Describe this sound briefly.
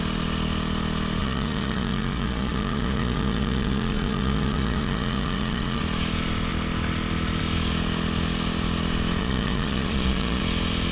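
Honda CRF250R dirt bike's single-cylinder four-stroke engine running at a steady, fairly constant speed while the bike cruises along.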